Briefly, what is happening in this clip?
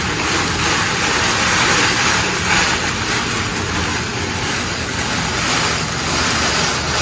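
Nylon fabric play tunnel rustling steadily as puppies scramble in and over it.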